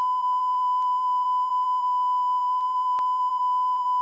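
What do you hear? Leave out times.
Line-up reference tone recorded with SMPTE colour bars at the head of a broadcast videotape: one steady, unbroken beep at a single pitch.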